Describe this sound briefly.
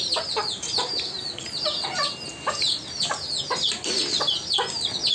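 Chickens calling steadily: a dense stream of high, downward-sweeping peeps with occasional clucks. Spoons click now and then on the plates.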